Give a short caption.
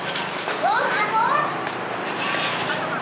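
Night street ambience: scattered voices of people talking, a steady low hum, and occasional knocks and clatter.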